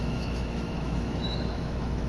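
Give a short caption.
Toei Asakusa Line subway train heard from inside the car as it slows into a station.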